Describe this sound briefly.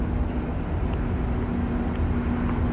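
Steady low rumble and hiss of outdoor street ambience, with a faint hum that comes and goes.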